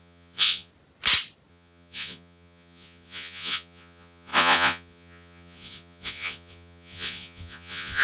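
Two sharp metallic clacks about two-thirds of a second apart as the Glock 17C's slide is worked by hand, followed by a brief rustle and a string of quieter small clicks as a small metal key is handled.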